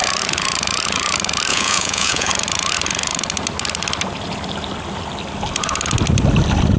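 Trolling multiplier reel being cranked, line coming in under load: a whir that swells and fades over and over, then two short spells of rapid clicking from the reel. Near the end, wind and water rumble grows louder.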